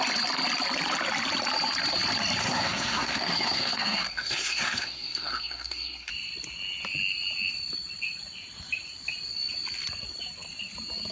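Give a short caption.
Stream water trickling over rocks under a steady, high-pitched trill of night insects.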